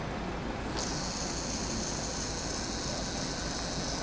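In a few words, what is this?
car engine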